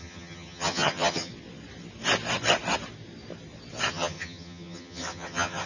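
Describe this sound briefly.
Wood being worked by hand: four rasping strokes of a blade or saw across wood.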